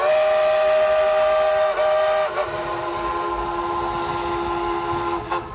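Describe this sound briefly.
Steam locomotive's chime whistle blowing long blasts, several notes sounding together.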